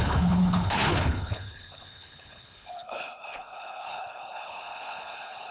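Horror film soundtrack: the end of a low sung note with a sharp thud about half a second in, then a faint, steady dark drone with a short sigh-like sound about two and a half seconds in.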